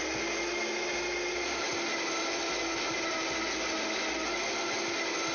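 Countertop blender motor spinning up and then running at a steady whine, blending egg yolks, mustard, vinegar, water and salt into a mayonnaise base.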